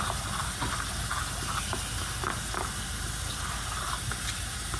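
Metal spoon stirring a thick, foamy mix of glue and shaving cream in a bowl: soft wet squishing with a few light clicks of the spoon against the bowl.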